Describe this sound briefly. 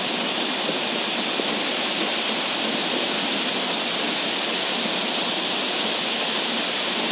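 Steady rushing water, a loud even wash of noise that holds unchanged.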